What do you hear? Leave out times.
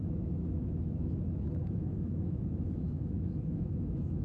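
Steady engine and air noise inside a jet airliner's cabin during the climb after takeoff, a dense low rumble that holds even throughout.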